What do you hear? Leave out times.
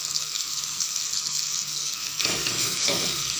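Chopped onion and tomato masala sizzling as it fries in a wok.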